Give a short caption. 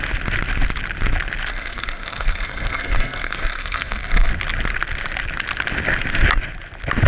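Skis running through deep powder snow, with snow spray pattering against the helmet camera and wind rumbling on the microphone.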